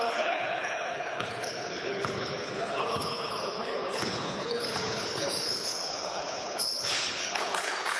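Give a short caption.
Basketball game in an echoing sports hall: the ball bouncing on the court floor over and over, sneakers squeaking in short high chirps, and players calling out to each other.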